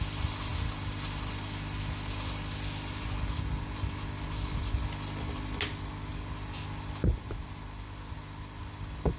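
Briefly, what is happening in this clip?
Steady hiss of air from a hot-air handpiece aimed at a circuit board, with a low hum underneath.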